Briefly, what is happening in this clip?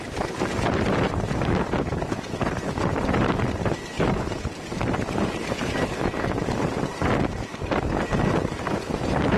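Wind buffeting the microphone at the open window of a moving train, over the train's running noise. It swells and dips unevenly, with many short drops.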